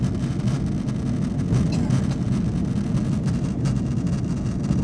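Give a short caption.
Airliner cabin noise in flight: the jet engines and the rush of air past the fuselage, heard from inside the passenger cabin as a steady, even low drone.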